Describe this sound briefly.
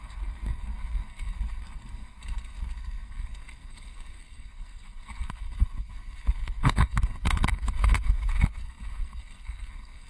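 Wind buffeting a helmet-mounted camera's microphone as a mountain bike rolls down a gravel trail, with a steady low rumble and tyre and frame rattle.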